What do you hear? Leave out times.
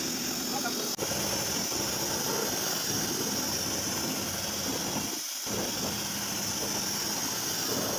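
CNC vertical milling machine's end mill cutting a clamped metal plate: a steady high-pitched spindle and cutting whine with a hiss underneath.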